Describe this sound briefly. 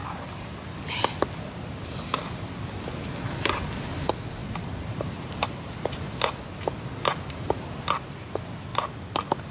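Steady high-pitched drone of insects, with irregular sharp clicks and knocks scattered through it.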